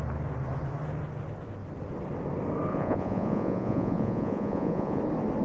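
Steady low mechanical rumble, like engine noise, with a noisy hiss over it and low humming tones that shift slightly in pitch.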